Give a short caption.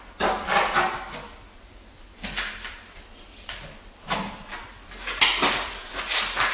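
Tile-setting work.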